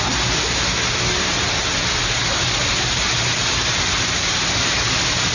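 Car wash high-pressure wand spraying water onto an artificial Christmas tree: a steady hiss of spray and mist, over a low steady hum.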